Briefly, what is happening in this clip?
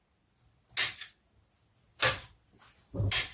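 Knife cutting through a banana and tapping the glass stove-top cover beneath with each slice.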